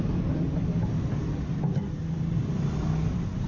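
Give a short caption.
Steady low drone of an engine running nearby, with a few faint clicks as the timing gears are handled.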